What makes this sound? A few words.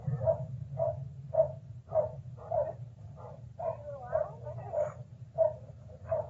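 dog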